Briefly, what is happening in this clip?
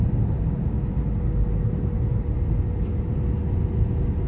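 Road and engine noise inside a moving car's cabin.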